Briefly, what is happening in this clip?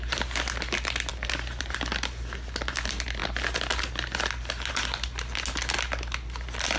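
Clear plastic bag of glitter foam letters crinkling as it is squeezed and rubbed between the hands: a dense, continuous run of crackles.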